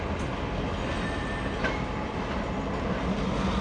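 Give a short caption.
Diesel locomotive and passenger coaches rolling past.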